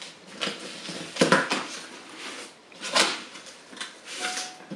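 Cardboard shipping box being opened by hand: the flaps pulled apart and folded back, with rustling and a couple of sharper cardboard scrapes.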